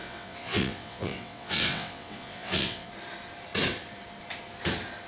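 Sharp knocks in a steady beat of about one a second, once two in quick succession, each with a short ring after it.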